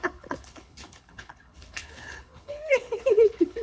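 Chickens clucking, with a short rising squawk about three seconds in that runs into a string of clucks. A few light knocks sound in the first second.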